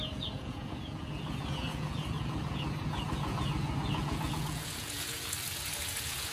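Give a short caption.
Metal spatula stirring meat in a metal wok over a fire, scraping and clacking against the pan amid a steady sizzle.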